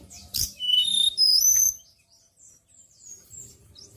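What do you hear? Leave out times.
A caged tledekan gunung (blue flycatcher) singing in short bursts of rapid, high, sliding whistles and chirps.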